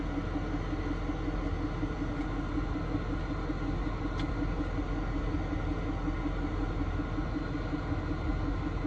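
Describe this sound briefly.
Tow truck's engine running steadily, a continuous low mechanical hum.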